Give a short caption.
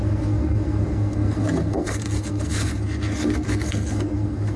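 Freezer running with a steady low hum.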